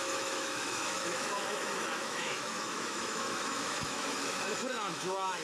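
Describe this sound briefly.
Hoover FloorMate Edge wet hard-floor cleaner running steadily, its suction motor giving a constant whine and hum as it washes and picks up solution from a tile floor.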